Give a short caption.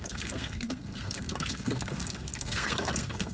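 Small live fish flapping and splashing in the shallow water of a boat's fish compartments, with water trickling and sloshing and many small irregular taps and splashes over a steady low rumble.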